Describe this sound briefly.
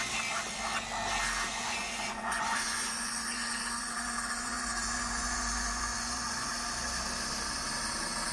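Coffee vending machine running a drink cycle: its powder mixer motor whirs steadily with a constant hum.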